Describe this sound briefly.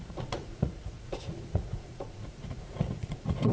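Pump pliers working a rubber dishwasher drain hose side to side off the drain pump's plastic outlet pipe. Scattered small clicks and creaks.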